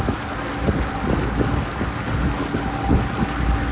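A boat's engine running steadily, with wind buffeting the microphone in uneven gusts.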